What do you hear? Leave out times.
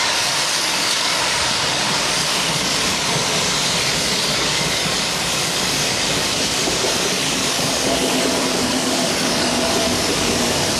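SNCF 141 R Mikado (2-8-2) steam locomotive working slowly toward the listener with its train, a steady loud hiss of steam, the white steam at cylinder level pointing to open cylinder drain cocks.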